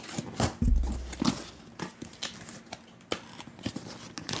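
Cardboard box being handled and picked at: scattered sharp clicks and taps, the loudest just over half a second in, with a low thump about a second in.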